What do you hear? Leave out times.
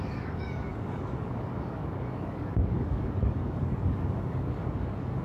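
Distant aerial fireworks: a steady low rumble of rolling booms.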